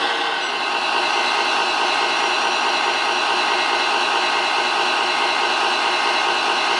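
Small electric motors of a radio-controlled model crane whirring steadily, a hissing whirr with a few faint steady tones and no change in pitch.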